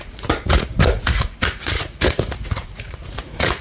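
A deck of Energy Oracle Cards being shuffled by hand: an irregular run of short card-on-card slaps and clicks, a few a second.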